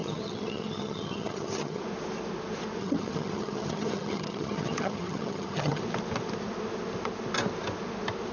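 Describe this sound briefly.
A mass of honeybees buzzing in a steady hum, with scattered sharp knocks and clicks of frames and wooden hive boxes being handled.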